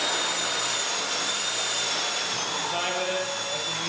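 Cordless drill running steadily with a high whine as a half-inch bit bores through plywood.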